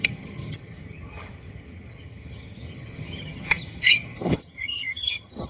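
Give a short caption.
Hill blue flycatcher (tledekan gunung) singing.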